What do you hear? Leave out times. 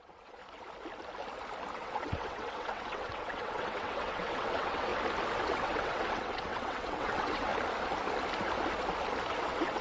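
Water running and splashing steadily, a spa spilling over into a pool.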